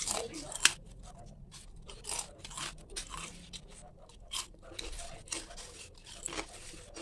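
Crisp fried potato papad breaking and crumbling in the hand: a string of sharp crackles and snaps, with one sharper snap about half a second in. The crackle shows the papad is fried crisp.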